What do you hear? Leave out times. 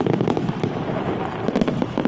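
Starmine fireworks going off in quick succession: a rapid string of sharp bursts and reports.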